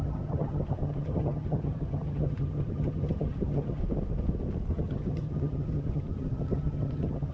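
Wind buffeting the microphone of a camera riding on a parasail high over the sea, a steady gusty rush heavy in the low end. A faint steady high whine runs underneath.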